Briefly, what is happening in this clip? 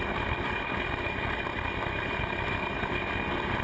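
Kubota tractor's diesel engine running steadily while driving a rotary cutter (bush hog) that is mowing pasture grass.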